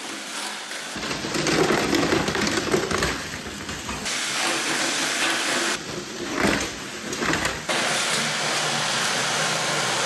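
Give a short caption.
Battery-powered Plarail toy trains running on plastic track: a steady whirring hiss of small motors and wheels, changing as the shot changes, with occasional sharp clicks.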